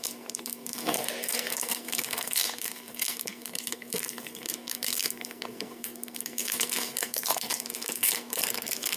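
Foil wrapper of a baseball card pack crinkling and tearing as it is pulled open by hand, a dense run of irregular crackles.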